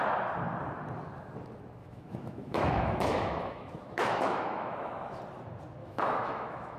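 Cricket balls cracking off bats and hitting the nets and hard surfaces of an indoor practice hall: five sharp knocks, two of them close together in the middle, each followed by a long echo.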